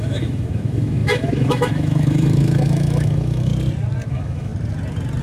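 Street traffic: a motor vehicle's engine running close by, swelling to its loudest about one and a half to three and a half seconds in and then easing off.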